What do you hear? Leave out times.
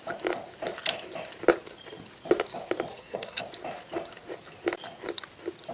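Close-up biting and crunchy chewing of a hard, brittle food.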